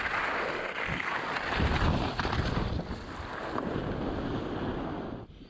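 Wind rushing over an action camera's microphone and skis scraping through snow on a descent. Heavier low bumps come about one and a half to two and a half seconds in as the skier goes down into the snow, and the noise drops near the end.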